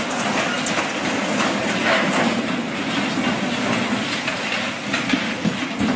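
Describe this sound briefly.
Loud, steady rush of floodwater with repeated knocks and scraping as the current drives a steel barge against a bridge.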